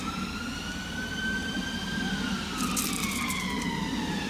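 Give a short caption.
Emergency vehicle siren wailing.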